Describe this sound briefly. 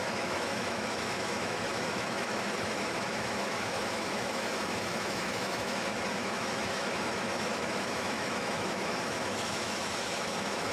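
Rotary bottle filler on a 36,000-bottle-per-hour Coca-Cola glass-bottle line running: a loud, steady hiss and mechanical din with a constant high whine over it.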